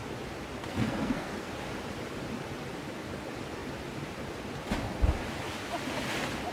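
Steady rushing of a small creek waterfall pouring into a swimming hole. About four and a half seconds in there is a sharp knock, and a second later a brief, louder rush of noise.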